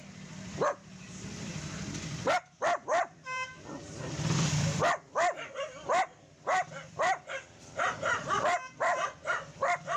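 Small shaggy dogs barking: a couple of sharp yaps at first, then, from about two seconds in, a rapid, unbroken run of short, high yaps.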